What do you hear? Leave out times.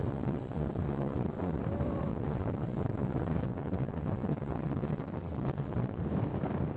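Steady wind rushing over the microphone of a camera carried on a moving motorcycle, mixed with engine and road noise from the ride.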